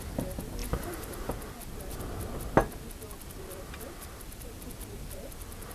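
A few light, sharp clicks of a screwdriver tip against a stainless-steel Honda motorcycle silencer, the sharpest about three seconds in, over a steady low background hiss.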